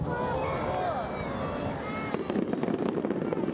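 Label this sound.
firework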